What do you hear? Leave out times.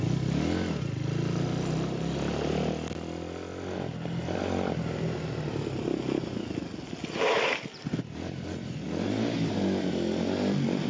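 Motorcycle engine running as it is ridden, its pitch rising and falling with the throttle.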